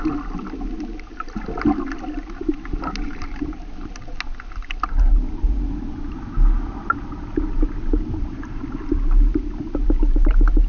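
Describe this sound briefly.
Muffled underwater sound heard through a GoPro's waterproof housing: water sloshing and gurgling against the case, with scattered clicks.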